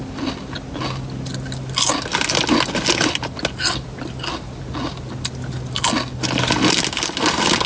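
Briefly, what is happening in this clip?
Crunching and chewing of Sun Chips, wavy multigrain chips. The bites come in about three bursts of loud crackly crunches, with softer chewing in between.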